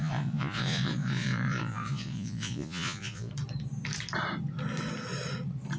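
Soft chewing and mouth noises from eating spicy cooked rice-field snails, with small scattered clicks as snail shells are picked from the plate.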